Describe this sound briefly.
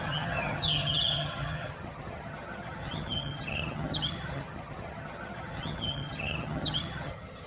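Male blue rock thrush singing.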